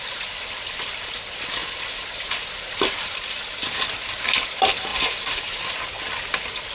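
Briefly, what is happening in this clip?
A dog nosing, pushing and picking up a plastic tub on paving stones.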